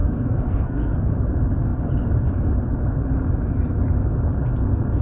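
Steady low rumble inside a car, with a few faint crunches of someone chewing a crispy French fry.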